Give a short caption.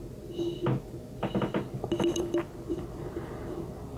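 Scattered short, sharp clicks and knocks with a slight ring to them.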